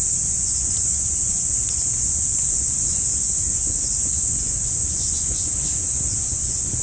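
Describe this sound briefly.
Steady high-pitched drone of a forest insect chorus, over a low rumble.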